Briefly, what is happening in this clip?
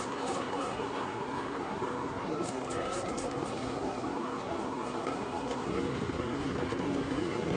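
Steady hum of a running machine, with a few short high hisses of a spray bottle squirting soapy water onto air-line fittings to check them for leaks.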